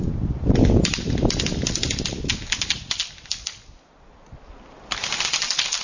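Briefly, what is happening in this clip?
Airsoft guns firing rapid full-auto bursts of sharp clicking shots.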